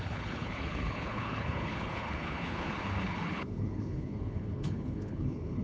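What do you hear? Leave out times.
Street traffic noise: a low rumble.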